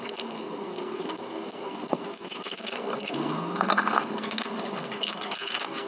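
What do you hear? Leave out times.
Small rusty metal parts of a car horn, washers and nuts, clinking and clattering as they are handled and dropped, an irregular run of sharp clicks and rattles over a faint steady hum.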